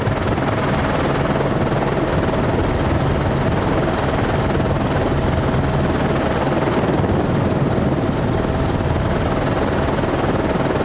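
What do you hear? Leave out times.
Helicopter rotor and engine running steadily: a low, even rotor beat under a constant whine, with a wash of wind noise.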